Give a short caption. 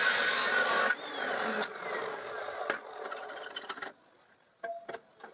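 Ridgid abrasive chop saw cutting steel, loud and harsh.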